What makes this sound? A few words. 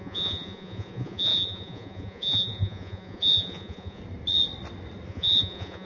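whistle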